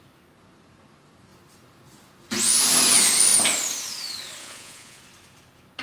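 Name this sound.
pocket hole machine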